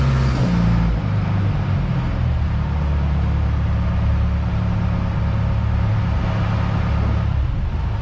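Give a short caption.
A small river ferry's diesel engine running steadily under way.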